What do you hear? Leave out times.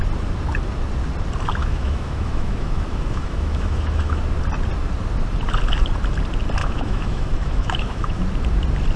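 Shallow river water lapping and swirling around an angler's legs.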